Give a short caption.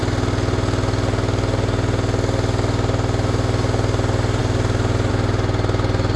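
Norwood LM29 band sawmill's engine running steadily at an even pitch while the band blade cuts along a log.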